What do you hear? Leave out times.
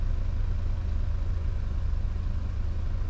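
A vehicle engine running steadily at idle, a constant low hum.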